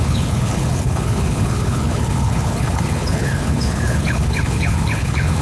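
Wind rumbling on the microphone, with a bird singing faintly behind it: a few short chirps and slurred notes about three seconds in, then a quick run of about eight repeated notes near the end.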